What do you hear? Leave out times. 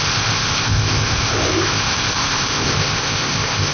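Thick camel meat masala sizzling in a nonstick kadai on a gas stove: a steady, even hiss, with a faint low hum underneath.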